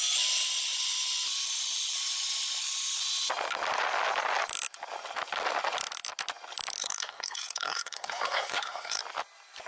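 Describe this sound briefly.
Woodworking bench sounds: a few taps of a wooden mallet driving a nail into a pine frame.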